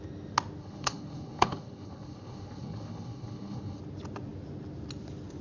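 Three sharp clicks within about a second, then a few fainter light ticks, over a steady low hum.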